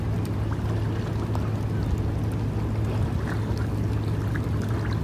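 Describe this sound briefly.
Steady rush of open river water with a constant low hum underneath, unchanging throughout, and a few faint short sounds above it.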